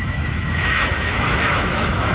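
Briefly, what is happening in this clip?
Ryanair Boeing 737 jet engines at takeoff thrust as the airliner rolls and climbs away.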